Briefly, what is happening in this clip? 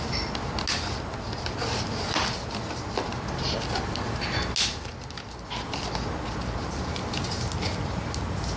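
Hands handling a doll in its cardboard packaging box, with four sharp clicks or snaps.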